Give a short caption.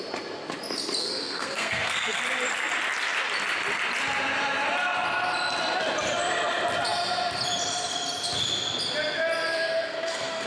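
Basketball game in a large gym: the ball bouncing on the wooden court, shoes squeaking, and players and coaches calling out, all with hall echo.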